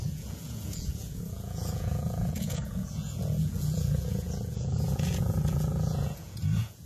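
Lions growling, a steady low-pitched sound, with a short break near the end and one sudden loud peak within it.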